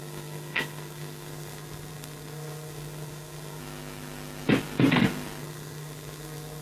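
Steady electrical mains hum from the studio's audio equipment, broken by a faint click about half a second in and a pair of short, louder sounds about four and a half seconds in.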